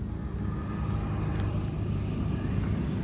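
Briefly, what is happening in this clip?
A motor vehicle's engine running with a low rumble that grows steadily louder.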